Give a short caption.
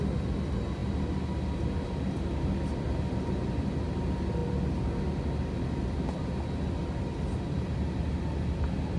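Steady low rumble inside an Airbus A321's cabin.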